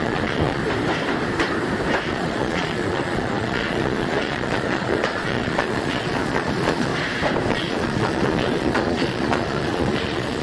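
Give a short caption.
Train wheels rolling on the rails and clattering over rail joints in a loud, steady run, heard from aboard a moving train.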